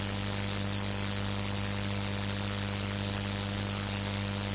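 Steady electrical hum with hiss, a constant low drone with a higher overtone and no change in level.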